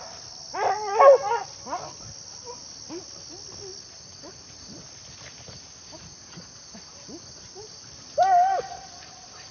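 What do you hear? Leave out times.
A pack of beagles baying as they run a rabbit through brush, the cry of hounds on the rabbit's trail.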